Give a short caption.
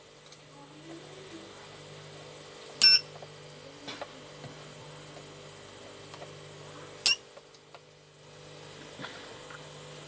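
TBE 1200 W pure sine wave inverter's alarm buzzer sounding.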